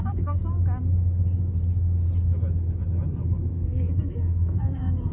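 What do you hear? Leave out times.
Steady low road rumble heard inside a car's cabin while it cruises on a highway.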